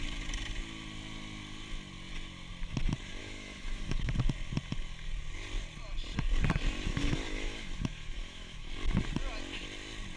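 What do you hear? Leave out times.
Dirt bike engine under way, revving up and dropping back as the rider works the throttle.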